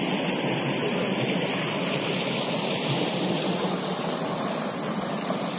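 Steady rush of falling water at a waterfall.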